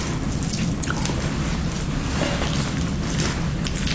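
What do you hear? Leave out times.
Creamy carbonara spaghetti being tossed and twirled in a hollowed pecorino cheese wheel, making many small, wet, sticky clicks and squishes.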